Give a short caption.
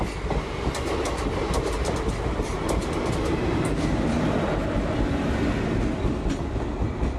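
Indian Railways express train passing close at speed behind a WAP-4 electric locomotive: a steady rumble of coaches with rapid clicking of wheels over rail joints, and a few faint horn tones.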